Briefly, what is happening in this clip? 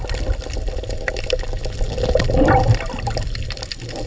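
Muffled underwater water noise from a freediver swimming with the camera: water rushing and bubbling past the housing, swelling in several surges.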